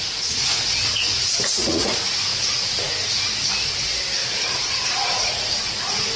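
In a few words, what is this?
background ambience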